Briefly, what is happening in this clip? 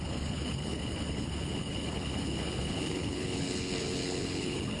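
Suzuki V-Strom 1000's V-twin engine running under way, under a steady, loud rush of wind over the bike-mounted microphone.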